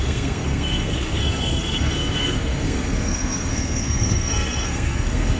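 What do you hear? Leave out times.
Steady low rumble of city street traffic.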